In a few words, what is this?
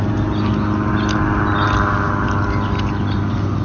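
mechanical hum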